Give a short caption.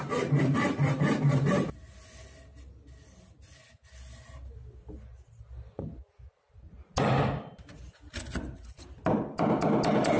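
Hand-tool woodworking: a run of short bursts of cutting and scraping on softwood as a Stanley bench chisel pares out a dovetail socket, with quieter knocks and handling of the wood between.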